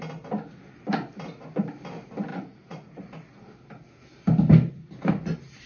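Tool-handling noise: a string of light clicks and knocks of a flathead screwdriver against the plastic EsyBox pump housing and its threaded side bung, then a louder, deeper thump about four seconds in as tools meet the table and the casing is handled, followed by a couple more knocks.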